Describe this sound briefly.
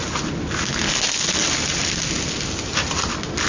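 Crunchy slime packed with tiny white polystyrene foam beads being squeezed and kneaded by hand.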